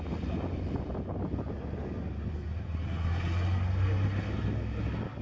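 Diesel engines of racing trucks running hard as they drive past in a line, a steady low engine drone that swells a few seconds in.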